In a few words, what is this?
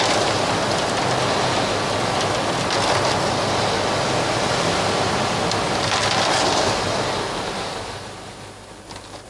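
helicopter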